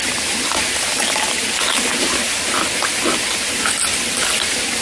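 Biting into and chewing a whole Korean melon (chamoe): faint, irregular small clicks of the bites and chewing.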